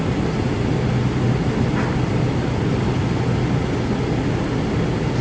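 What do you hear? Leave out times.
A motor vehicle's engine running steadily: a continuous low hum under an even rushing noise.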